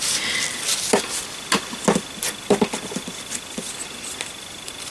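A handful of sharp taps and crinkles, spaced about half a second to a second apart, as a paper napkin dabs and rubs black paint off a foil-covered paper mache form and the form is handled.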